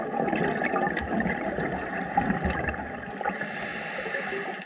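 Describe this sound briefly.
Scuba breathing heard through an underwater camera housing.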